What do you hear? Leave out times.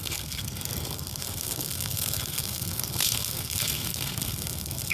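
Small campfire of dry twigs burning fiercely, crackling and popping irregularly over a steady rushing of flame.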